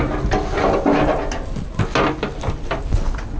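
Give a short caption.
Dry statice stems crackling and rustling as wire is wrapped tightly round a bunch on a metal wire wreath frame.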